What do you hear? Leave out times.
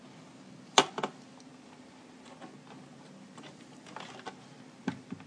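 Scattered clicks and taps of a circuit board and wires being handled inside an amplifier chassis.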